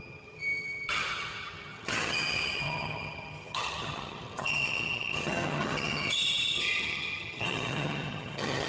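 Badminton rally in a large echoing hall: rackets strike the shuttlecock about once a second with sharp hits. Each hit is followed by a short high ringing tone that fades.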